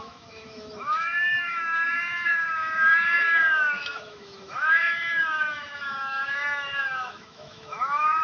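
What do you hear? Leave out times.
Cat caterwauling at another cat: a couple of shorter calls.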